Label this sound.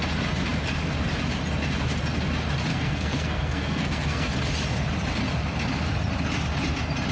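train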